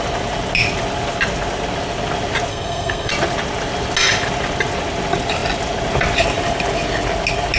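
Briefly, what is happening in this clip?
A utensil stirring a thickening pan sauce of broth with butter and flour in a frying pan, making irregular short clicks and knocks against the pan.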